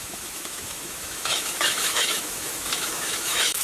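Metal spatula scraping and stirring minced garlic frying in oil in a wok, over a steady sizzle. The scraping strokes start about one and a half seconds in and keep coming every fraction of a second.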